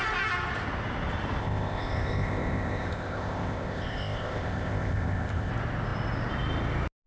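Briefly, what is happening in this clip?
Bajaj Avenger motorcycle riding through city traffic, its engine under a steady rush of road and wind noise.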